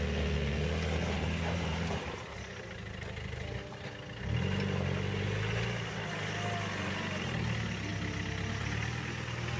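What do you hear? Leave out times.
Land Rover Defender engine labouring off-road, its note rising and falling as it is revved through deep mud.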